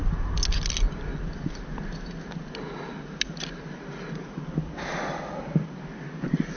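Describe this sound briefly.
Quickdraws and carabiners racked on a climber's harness jangling and clinking as he climbs, with a few sharp clicks.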